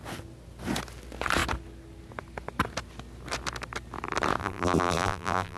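Rustling and scraping handling noise on a phone's microphone as it is moved, in a few short bursts with clicks. The longest and loudest burst comes about four and a half seconds in.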